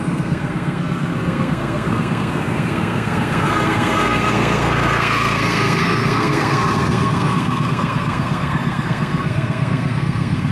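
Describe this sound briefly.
KAI CC 201 diesel-electric locomotive sounding its multi-note air horn as it approaches.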